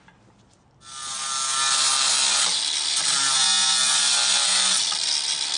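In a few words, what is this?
angle grinder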